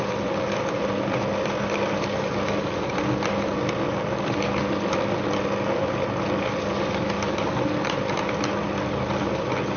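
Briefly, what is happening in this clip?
Motor-driven meat grinder running empty through a belt and large pulley wheel, its auger turning in the metal housing. It switches on suddenly and runs with a steady hum, with a few faint clicks later on.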